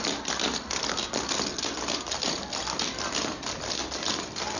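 Rapid, continuous clatter of a group of step dancers' hard-soled shoes striking a parquet dance floor.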